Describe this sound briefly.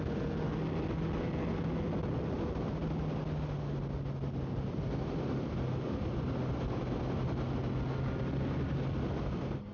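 Motorcycle engine heard from on board over wind rush.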